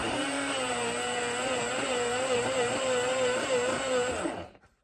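Hamilton Beach single-serve blender motor running while the jar is held pressed down on the base, chopping banana and mango; its pitch wavers as the blades labour through the fruit. The motor stops a little before the end.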